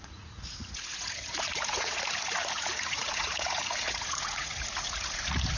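Tap water running over wild mushrooms being rinsed, the flow starting about a second in and splashing steadily. A low thump near the end.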